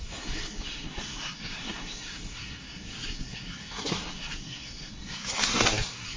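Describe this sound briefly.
A hooked bass thrashing and splashing at the surface as it is reeled toward the bank.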